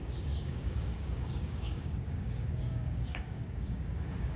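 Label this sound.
bird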